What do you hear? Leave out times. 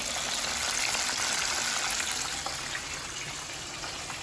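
Cooking oil sizzling in a pot on the stove: a steady fizzing hiss with faint scattered crackles.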